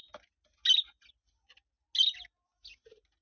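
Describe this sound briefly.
Budgerigars giving short, sharp chirps.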